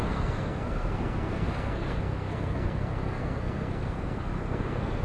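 Motorcycle riding at a steady speed, its engine running evenly under wind rushing over the microphone.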